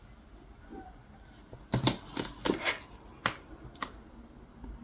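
Hands handling cash and paper on a table: a handful of soft clicks and rustles, bunched between about one and a half and four seconds in, with faint room tone around them.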